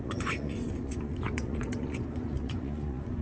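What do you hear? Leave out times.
Tabby cat eating wet food from a small can, irregular wet chewing and smacking clicks, over a steady low hum.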